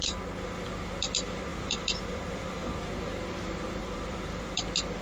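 Computer mouse button clicked in quick pairs: four double clicks spread through a near-silent room.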